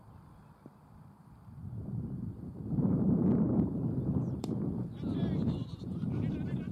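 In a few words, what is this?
voices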